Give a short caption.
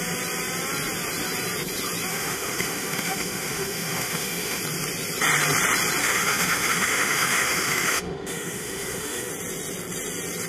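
Laser marking machine engraving a metal dog tag, marking the black outline of a colour design.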